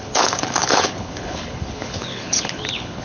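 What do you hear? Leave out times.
Footsteps scuffing on a concrete patio as the person filming walks forward: a few separate steps.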